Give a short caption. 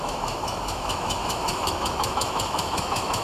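Steady roadside traffic noise from passing motorbikes and vehicles.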